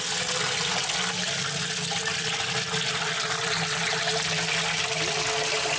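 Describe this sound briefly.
Water running steadily, a constant rushing flow with a low steady hum beneath it.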